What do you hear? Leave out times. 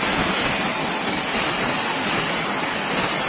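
Hand-held gas torch burning steadily against a stone slab, a continuous hiss with a steady high edge, as the flame sweeps the face to give it a flamed (textured) finish.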